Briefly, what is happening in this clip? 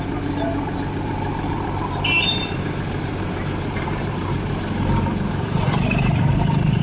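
Diesel engine of a JCB backhoe loader running steadily as it digs and loads soil.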